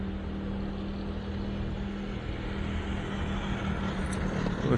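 Motorbike engine running steadily while riding, with road and wind noise and a steady low drone.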